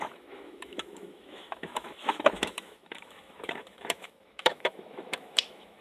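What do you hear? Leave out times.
Handling noise of a phone camera being carried and moved: irregular clicks, knocks and rustling.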